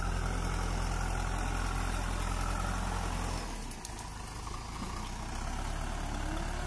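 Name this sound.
backhoe loader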